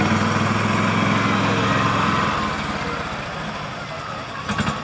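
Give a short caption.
A motor engine running, loud with a fast even pulse.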